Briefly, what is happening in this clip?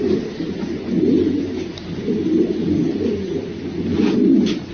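Domestic pigeons cooing over and over in low, repeated calls.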